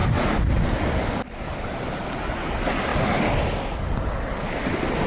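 Sea surf washing onto a sandy beach, a steady hiss of breaking waves. Wind buffets the microphone in a few low thumps near the start.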